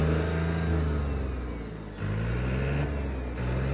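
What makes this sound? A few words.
tractor engine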